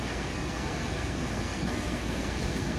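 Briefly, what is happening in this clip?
A commuter train coach rolling along the track, heard from inside the passenger car as a steady rumble of wheels and running noise.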